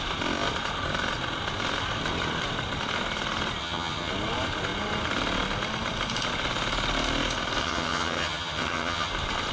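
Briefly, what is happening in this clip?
Dirt bike engine heard from on the bike, running continuously under load over rough ground, its revs rising and falling with the throttle.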